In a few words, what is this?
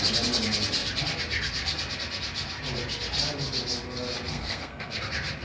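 hand rubbing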